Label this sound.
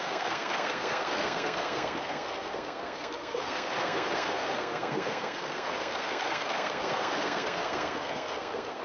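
ocean waves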